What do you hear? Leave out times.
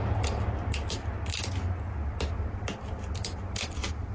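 Pressure flaking the edge of a Flint Ridge flint point with a hand-held flaker.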